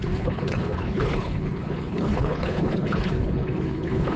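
A small boat's motor running steadily at low speed, with water splashing and lapping against the hull.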